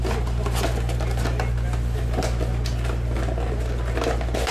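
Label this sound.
packaging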